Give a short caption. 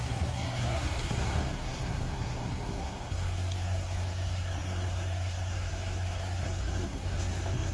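Diesel engines of a John Deere sugarcane harvester and the tractor beside it, running steadily under load while the harvester cuts cane.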